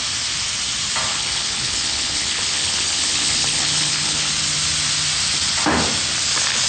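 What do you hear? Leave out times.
Raw beef burger patties sizzling steadily on a hot flat-top griddle.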